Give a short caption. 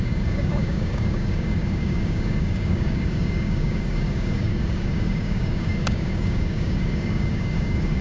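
Cockpit noise in a taxiing Gulfstream G650: a steady low rumble from the idling jet engines and airflow, with a thin steady high tone.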